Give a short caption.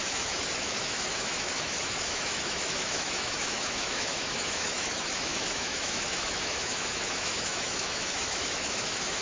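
Heavy rain falling steadily: a dense, even hiss with no single drops standing out and no change in strength, topped by a steady high hiss.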